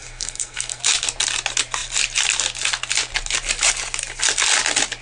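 A trading card pack wrapper being torn open and crinkled by hand, in a run of short crackling rasps that are loudest near the end.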